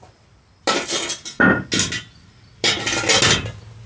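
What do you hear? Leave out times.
Metal shovel blade scraping and striking a hard-packed dirt floor in about seven short, separate strokes, with a few clanks of metal.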